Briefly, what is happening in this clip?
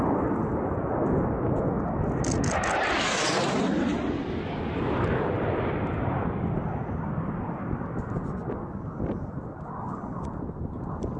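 Racing airplanes flying low past, one after another.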